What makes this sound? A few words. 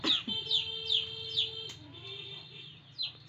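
chick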